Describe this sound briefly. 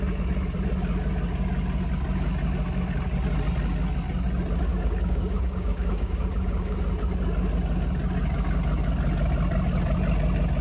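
Freshly overhauled Gen VI 454 (7.4 L) big-block V8 marine engine running steadily on a test stand after its first start-up, its wet exhaust hoses spraying cooling water.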